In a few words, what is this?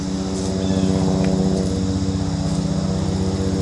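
engine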